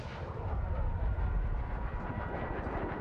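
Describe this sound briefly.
Battle gunfire.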